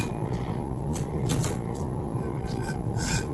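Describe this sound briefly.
Blue painter's tape being peeled off a glitter-coated metal tumbler: faint crackling and scattered sharp ticks at irregular intervals over a steady low hum.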